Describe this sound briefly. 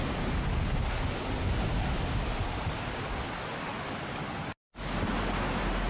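Waterfall pouring, a steady rush of falling water.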